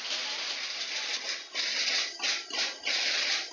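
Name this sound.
drums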